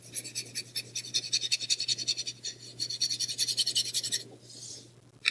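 Watercolour paintbrush brushing paint back and forth on paper in quick, faint, scratchy strokes for about four seconds, then a softer swish and a small tick near the end.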